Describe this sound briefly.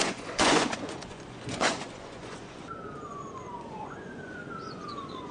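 Rifle shots.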